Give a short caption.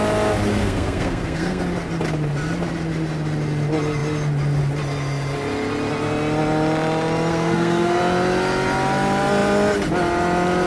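Phantom S21 sports-racer's engine heard from the cockpit under full throttle.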